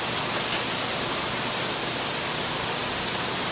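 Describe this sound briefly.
Steady, even hiss of a restaurant grill station, with meat cooking on the flat-top griddle and charbroiler.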